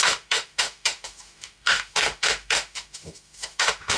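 A deck of tarot cards being shuffled by hand: the cards slap and riffle against each other in a quick, uneven run of soft clicks, three or four a second, with a brief pause about halfway through.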